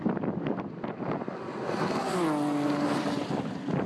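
Race car engines running on the circuit. One engine's note drops in pitch about two seconds in, then holds steady.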